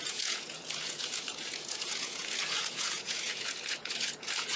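Tissue paper crinkling and rustling in quick, irregular scratches as it is worked open at the sticker sealing it, carefully so as not to tear it.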